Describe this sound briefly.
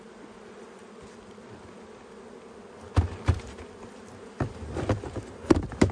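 Honeybees buzzing in a steady hum.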